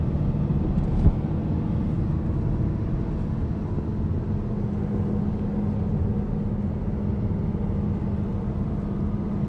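Car driving, heard inside the cabin: a steady low engine drone over tyre and road rumble, with one short knock about a second in.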